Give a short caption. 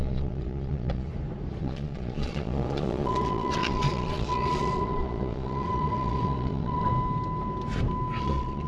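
Car driving, a steady rumble of road and engine noise heard from inside the cabin.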